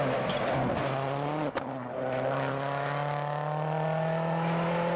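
Ford Focus WRC rally car's turbocharged four-cylinder engine passing and pulling away. Its note wavers on and off the throttle through the bend, a sharp crack comes near two seconds in, and then the engine note rises steadily as the car accelerates away.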